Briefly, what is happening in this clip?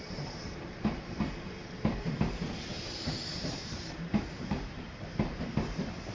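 Odakyu 1000 series electric train passing, its wheels clacking repeatedly over the rail joints over a steady running rumble and hiss.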